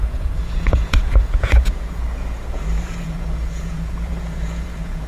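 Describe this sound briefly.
Jet ski running on open sea: a steady low engine rumble with a faint hum, mixed with wind and water noise.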